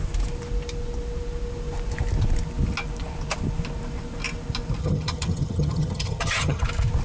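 Handling noise: rustling and scattered knocks as the camera is moved and the person crouches and shifts about, with a louder rustle about six and a half seconds in, over a faint steady hum.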